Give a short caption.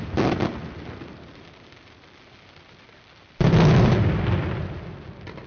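Aerial firework shells bursting.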